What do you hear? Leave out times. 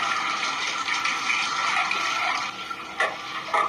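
Birds calling and chattering over steady outdoor background noise.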